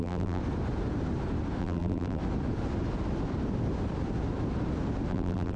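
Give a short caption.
Steady road and wind noise of a car driving along at a constant pace, a low, even rumble picked up by an onboard GoPro camera.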